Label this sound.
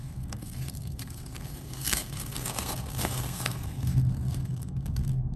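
tissue paper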